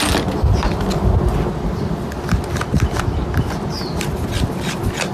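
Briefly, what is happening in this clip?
Clear plastic zip bag of pressure-washer gun fittings being handled and crinkled, with scattered clicks and knocks as brass fittings and plastic parts are picked up and set down on the table.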